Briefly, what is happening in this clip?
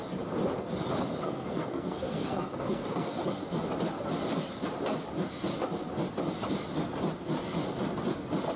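Steam train hauled by LMS Ivatt Class 2MT tank engine no. 41312 running along the line, heard from beside the locomotive: a steady, loud rumble and clatter of wheels on rail with a regular beat.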